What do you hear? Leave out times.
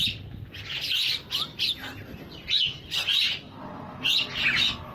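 A mixed flock of feeding birds, house crows among them, calling: a dense, continuous run of short, sharp chirps and squawks.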